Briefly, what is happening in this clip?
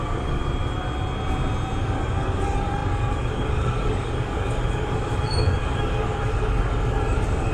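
Electric tram running along its track, heard from inside at the front: a steady low rumble of wheels and running gear, with the electric traction motors' faint whine gliding slowly up and down in pitch as the speed changes.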